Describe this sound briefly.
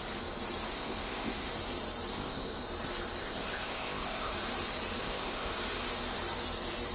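Handheld shower head running, its spray pouring steadily into bathwater in a tub with a continuous hiss.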